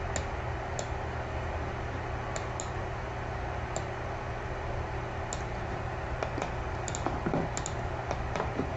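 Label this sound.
computer mouse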